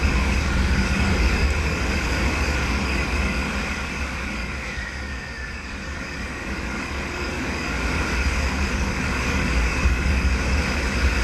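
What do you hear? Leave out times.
Motorcycle engine running under way with wind rushing over the microphone, its pitch rising and falling with the throttle through the curves.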